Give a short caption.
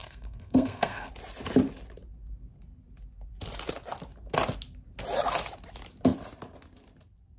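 Shrink-wrapped plastic DVD cases being pushed and shuffled into a row, the cellophane crinkling and the cases knocking against each other in irregular bursts.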